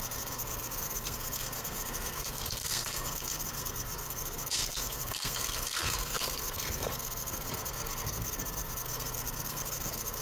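Foil trading-card pack wrapper crinkling in the hands, then torn open with a few sharp rips about four and a half to six seconds in.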